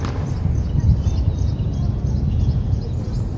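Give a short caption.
Outdoor ambience.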